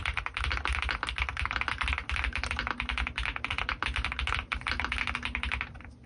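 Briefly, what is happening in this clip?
Fast, continuous typing on an Owlab Mr.Suit custom mechanical keyboard fitted with lubed TTC Holy Panda tactile switches and GMK Serenity ABS keycaps.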